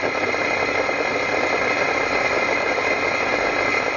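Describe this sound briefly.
Prototrak lathe running with its chuck spinning a small nozzle blank: a steady machine whine with several high tones.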